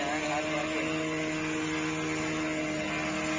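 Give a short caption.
A fishing boat's engine running steadily at speed.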